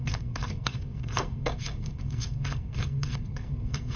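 A deck of oracle cards being shuffled by hand: quick, irregular clicks and slaps of card against card, several a second.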